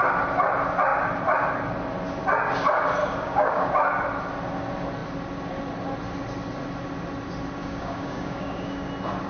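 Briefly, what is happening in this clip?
Mori Seiki ZT 2500Y CNC lathe running.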